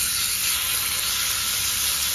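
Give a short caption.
A slice of marinated pork sizzling as it fries in a hot Yanagi Sori Nambu cast iron mini pan.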